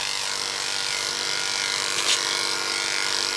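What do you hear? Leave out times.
Electric dog-grooming clipper with an attachment comb running steadily while it is pushed through a thick coat.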